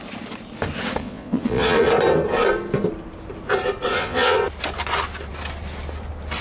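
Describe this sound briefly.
Polystyrene foam takeaway boxes squeaking and rubbing as they are handled and opened, with the metal lid of a large aluminium cooking pot clattering and scraping as it is lifted off.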